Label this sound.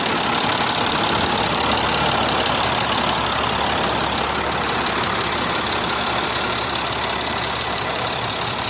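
truck engine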